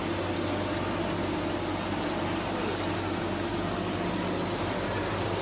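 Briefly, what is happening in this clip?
Transit mixer truck's diesel engine running steadily under load as its rotating drum discharges concrete down the chute.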